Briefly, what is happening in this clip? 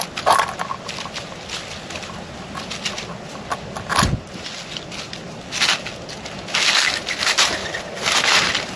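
Irregular sharp taps and clicks of birds and a squirrel picking peanuts off a plate.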